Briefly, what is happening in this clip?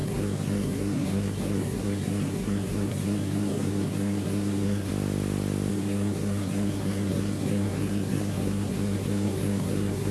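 Steady low buzzing hum with faint hiss over it, unchanging throughout: the hum and noise of an old film soundtrack rather than any sound from the pictures.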